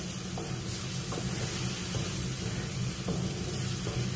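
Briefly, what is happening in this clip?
Eggs sizzling in hot oil in a frying pan, a steady hiss, with a few sharp clicks and taps of a utensil against the pan and bowl.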